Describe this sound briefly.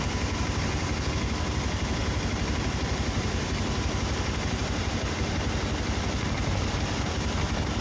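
A motorcycle engine idling steadily, with distant fireworks bursting.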